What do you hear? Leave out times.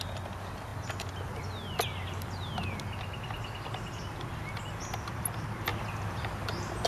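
Birds calling outdoors, with repeated fast trills and short falling chirps, over a steady low rumble. A few sharp clicks.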